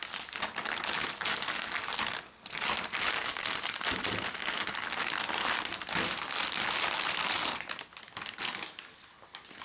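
Plastic packaging and bubble wrap crinkling and crackling as a tripod is pulled out of it, with a brief pause about two seconds in, then dying down to scattered crackles near the end.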